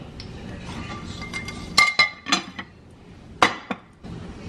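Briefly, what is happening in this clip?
Sautéed peppers and onions sizzling in a frying pan while a spatula scrapes and knocks them out into a ceramic bowl.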